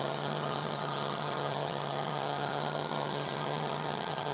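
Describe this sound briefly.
Kawasaki 22 HP V-twin engine of a zero-turn mower running steadily after being started.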